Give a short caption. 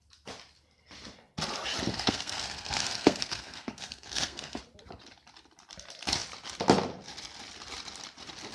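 Plastic postal bag crinkling and rustling in the hands as it is torn open and a toy in a plastic bag is pulled out, with several sharp snaps.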